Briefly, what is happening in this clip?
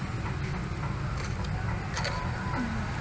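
A few scattered small clicks and ticks.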